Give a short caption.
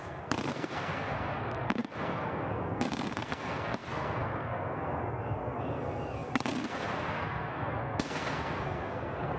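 Daytime aerial fireworks display: a dense, continuous rattle of shell bursts and firecracker reports.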